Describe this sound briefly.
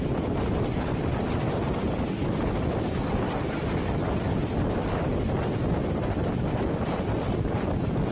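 Steady rush of wind on the microphone over the running noise of a moving passenger train, its coaches rolling along the track.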